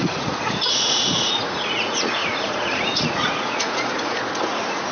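Birds chirping: a short buzzy trill about a second in, followed by a few quick high chirps, with scattered light clicks.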